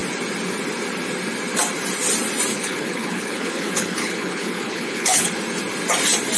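A metal spatula clinking against a steel kadai now and then, about half a dozen light clicks, as boal fish pieces are added to the reduced gravy, over a steady low rushing noise.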